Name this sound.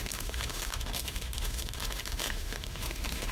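card pack wrapper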